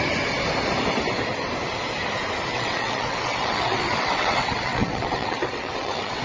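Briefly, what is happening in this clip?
Container freight train passing at speed, a steady rumble and clatter of wagon wheels on the rails.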